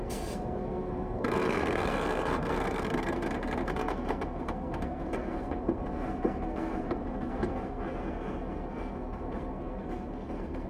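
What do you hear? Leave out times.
Slow train of flat wagons and a DBR class diesel locomotive rolling past at close range, its wheels clicking and clanking over the rails, with a steady mechanical run underneath.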